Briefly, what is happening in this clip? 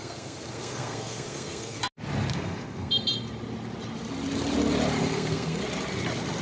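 Steady street traffic noise with light clatter of utensils, and later an egg sizzling as it fries on a hot flat griddle.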